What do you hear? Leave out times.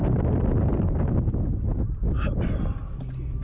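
Cabin noise inside a moving Chevrolet car: engine and road noise.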